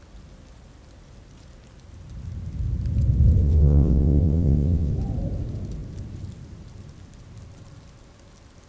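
Steady rain with a long roll of thunder: a deep rumble swells up about two seconds in, holds for a couple of seconds and slowly dies away.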